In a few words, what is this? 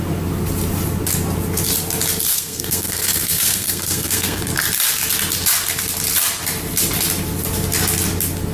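foil wrapper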